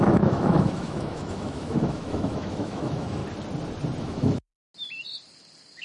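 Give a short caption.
Thunderstorm.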